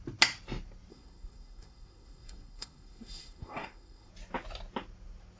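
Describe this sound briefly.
Scattered clicks and taps of hands handling things on a workbench.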